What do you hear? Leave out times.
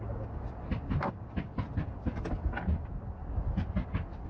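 Irregular clicks, knocks and rubbing from hands working cables, connectors and fuel lines loose inside an outboard motor's plastic lower cowling.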